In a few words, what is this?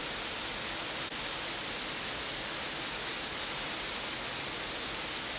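waterfall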